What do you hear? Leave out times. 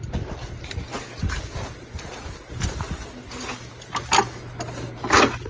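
Handling noises from tools and long metal masonry anchors.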